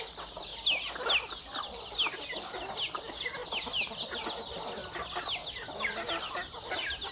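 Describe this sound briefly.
A flock of chicks peeping constantly in a dense stream of short, high chirps, with hens clucking underneath.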